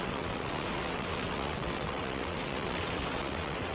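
Ares I first-stage five-segment solid rocket motor firing in a static test: a loud, steady rush of noise that holds an even level throughout.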